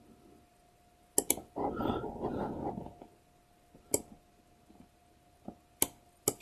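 Computer mouse clicks, a handful of single clicks spread across several seconds, faint. A soft breathy rustle comes about two seconds in, over a faint steady hum.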